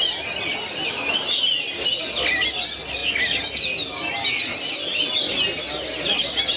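Several caged oriental magpie-robins singing at once in a contest session: a dense, loud tangle of overlapping whistles, warbles and trills with no pause.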